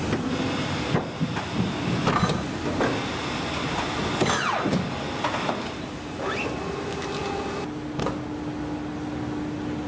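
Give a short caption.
Paper guillotine cutter working.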